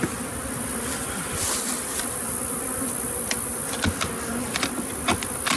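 Honeybees buzzing in a steady hum around an opened hive. A few sharp knocks and clicks come about four seconds in and again near the end, from the wooden hive box being handled to lift it off.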